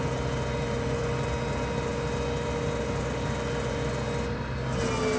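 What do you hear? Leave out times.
Hunke 6T pump hoist's 2-speed motor running at standard speed: a steady mechanical whine over a low hum.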